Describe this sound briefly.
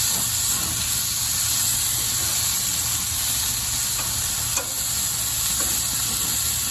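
Food sizzling steadily in hot fat on the cooker, with a steady low engine-like hum underneath.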